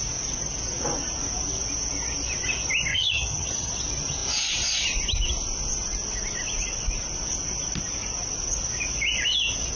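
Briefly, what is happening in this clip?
Night insect chorus, a steady high trill.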